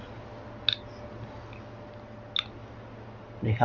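Two short, sharp clicks about a second and a half apart, over a faint steady hum.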